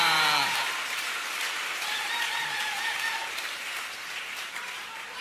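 A man's drawn-out shout, falling in pitch, ends about half a second in. A church congregation then applauds, slowly fading away.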